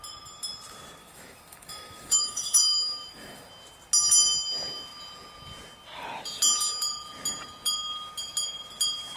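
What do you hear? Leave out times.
Cowbells on the necks of grazing cattle clanking irregularly as the cows move their heads, several bells of different pitch ringing over one another in uneven clusters of strikes.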